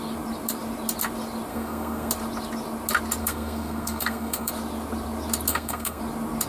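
Computer mouse and keyboard clicks: about seventeen sharp, separate clicks in small groups of two or three, over a faint steady hum.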